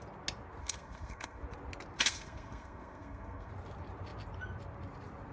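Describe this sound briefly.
Scattered light clicks and taps from hand work on the transmission's wiring harness clips, over a steady low background noise.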